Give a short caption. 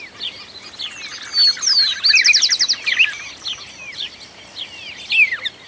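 Small songbirds chirping: a steady run of short, sharp chirps.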